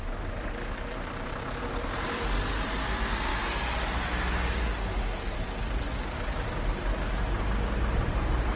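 Passenger train running, a steady low rumble with rushing noise that swells slightly, then cuts off suddenly near the end.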